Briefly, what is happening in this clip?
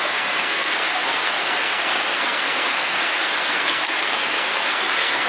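Mountain stream rushing steadily over rocks, an even, unbroken water noise, with a few faint small clicks now and then.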